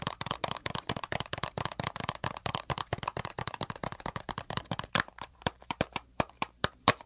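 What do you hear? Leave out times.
Fingers tapping quickly on a small hard object held close to the microphone: a dense, even run of short taps.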